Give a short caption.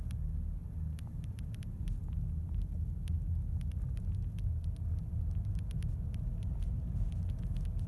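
Steady low rumble of a car driving, heard from inside the cabin, with scattered faint clicks.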